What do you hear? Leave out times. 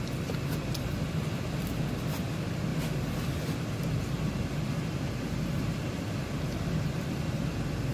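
Steady running noise inside a car's cabin.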